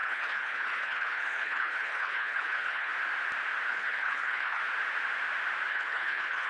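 Steady hiss of a fighter jet's cockpit intercom audio with the channel open and no talking, with one faint click about three and a half seconds in.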